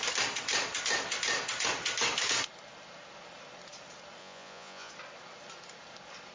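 Rapid, even metal hammering, several blows a second, on a steel bar at a smithy. It stops abruptly about two and a half seconds in, leaving only a faint hiss with a few faint ticks.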